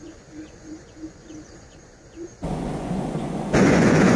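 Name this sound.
rushing noise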